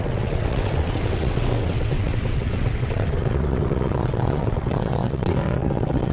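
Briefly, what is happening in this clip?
Mini bike engine running loud and steady, its pitch wavering slightly without hard revving.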